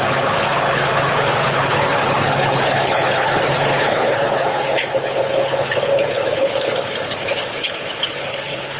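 John Deere tractor engine running as it pulls an ExactEmerge planter with its row units in the soil, the planter's row units rattling and clicking. The sound gets quieter in the second half.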